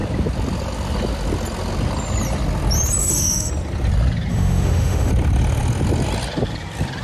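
Vintage farm tractor engine running slowly as the tractor passes close by, a low rumble that grows louder toward the middle. A brief high squeal comes about two and a half seconds in.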